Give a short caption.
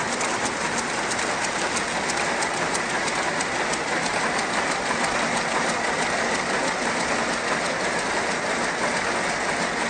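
910SK towel rapier loom running at speed: a loud, steady, fast clatter of the loom's weaving mechanism.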